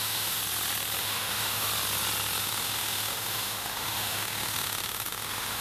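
A motor running steadily with a constant low hum.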